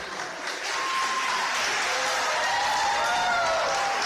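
Audience applauding, swelling about a second in and then holding steady, with a few voices calling out over the clapping.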